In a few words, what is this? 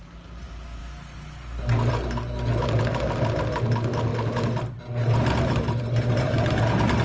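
sewing machine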